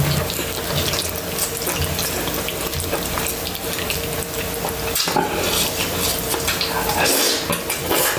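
Close-miked eating sounds: wet chewing and lip smacking with many small clicks and crackles, as fingers pick at baked tilapia and rice and tear open a battered chile relleno. The crackling is busiest in the second half. A faint steady hum runs underneath.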